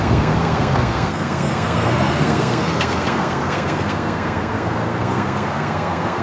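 Street traffic: a heavy road vehicle's engine running with a low hum that wavers up and down, and a thin high squeal about one to two seconds in.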